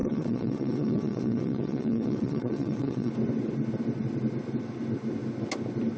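Steady engine and tyre noise of a car driving on an asphalt road, heard from inside the cabin, with a single sharp click about five and a half seconds in.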